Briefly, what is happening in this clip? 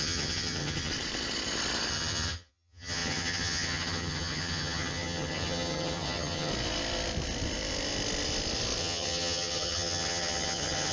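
Twin two-stroke bicycle engines of a motorized bicycle running with a dense buzzing note.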